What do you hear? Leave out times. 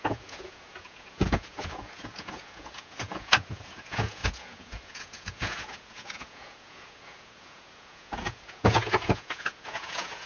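An old wooden coffee-table top being handled and shifted on a workbench: irregular wooden knocks, taps and scrapes, coming in a few busier spells.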